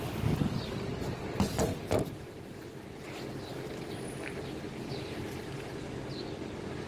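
Three sharp knocks in quick succession about one and a half seconds in, the last the loudest, typical of a phone being handled as it is turned. Steady low outdoor background noise underneath, with faint short high chirps now and then.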